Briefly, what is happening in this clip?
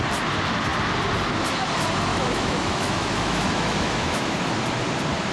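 Steady roar of a large waterfall heard close up: a dense, even rush of falling water with a deep low rumble beneath it.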